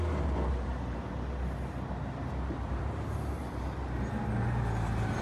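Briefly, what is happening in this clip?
New York City transit buses (a New Flyer C40LF CNG and a New Flyer Xcelsior XN40) driving past in street traffic.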